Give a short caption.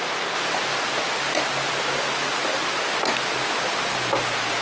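Five or so sharp, irregular clicks from small plastic radio flash trigger receivers and a transmitter being touched and shifted on a tabletop, over a faint hiss.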